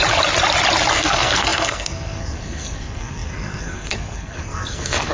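Shallow stream water trickling and splashing over stones for about two seconds, then a quieter outdoor stretch broken by two sharp clicks.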